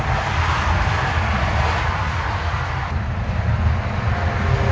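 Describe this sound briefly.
A steady low mechanical hum under a broad hiss.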